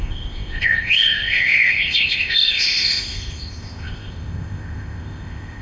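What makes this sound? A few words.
songbird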